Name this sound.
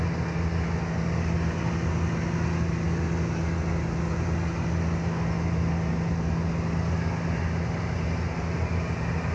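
ferry engine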